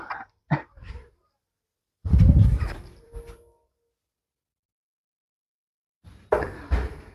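A steel-tip dart striking a bristle dartboard with a sharp thud near the end. Earlier come a few short, sharp clicks and, about two and a half seconds in, a short, loud, low burst that dies away over a second.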